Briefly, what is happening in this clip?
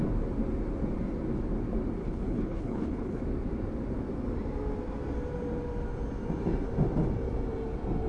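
Osaka Metro 23 series subway train running, heard from on board: a steady low rumble of wheels and track.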